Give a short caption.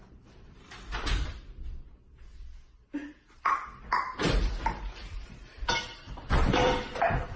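Beatboxing.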